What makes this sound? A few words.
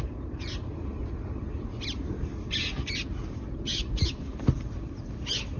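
birds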